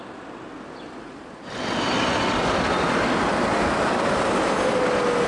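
Street traffic noise: a steady rush of passing vehicles. It starts suddenly and loud about one and a half seconds in, after a quieter stretch.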